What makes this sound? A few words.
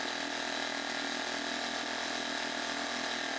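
outboard motor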